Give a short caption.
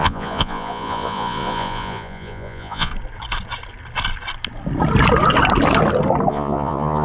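Scuba regulator breathing underwater.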